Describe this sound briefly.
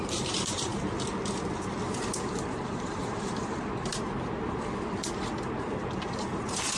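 Dry sticks and branches cracking and snapping underfoot and in the hands: a few sharp snaps.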